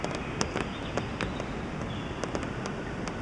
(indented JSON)
{
  "title": "Unnamed Road, Bremen, Germany - Dripping water",
  "date": "2020-05-12 15:00:00",
  "description": "The water dripping onto a wooden structure.",
  "latitude": "53.22",
  "longitude": "8.50",
  "altitude": "17",
  "timezone": "Europe/Berlin"
}